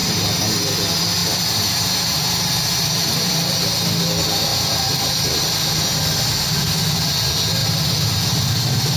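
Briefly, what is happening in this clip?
Metal parts handled on a steel plate.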